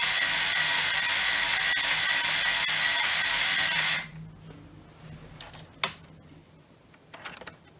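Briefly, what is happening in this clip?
LEGO Technic drivetrain and gearbox, driven by an electric motor and running in reverse gear: plastic gears meshing at speed give a loud, steady whir.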